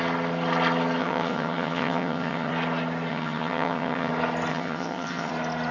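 A steady engine drone that holds one even pitch, with a faint background hum of the street.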